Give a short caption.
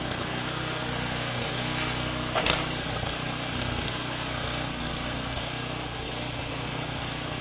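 Snowblower engine running steadily out of sight, its note wavering a little as it works.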